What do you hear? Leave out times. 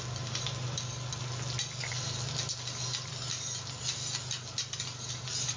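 Kuruma prawns sizzling on a hot steel teppanyaki griddle, with frequent clicks and scrapes of a metal spatula and knife against the plate. A steady low hum runs underneath.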